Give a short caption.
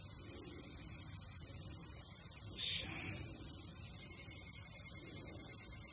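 Steady, high-pitched chorus of insects, unbroken throughout, over a low rumble.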